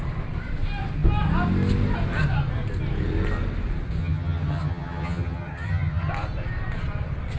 蕃薯村, Shueilin Township - in front of the temple
The plaza in front of the temple, Very many children are playing games, Firecrackers, Motorcycle Sound, Zoom H4n+ Soundman OKM II
Shuilin Township, 雲151鄉道